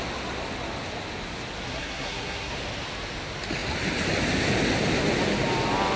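Waves breaking on a sandy beach, mixed with wind on the microphone; the rush swells and grows brighter about three and a half seconds in.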